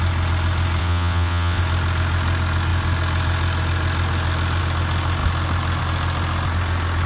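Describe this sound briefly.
International Harvester farm tractor engine idling steadily, heard up close.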